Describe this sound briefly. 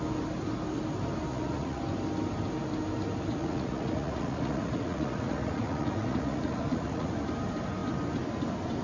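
Muller Martini A52 web printing press running.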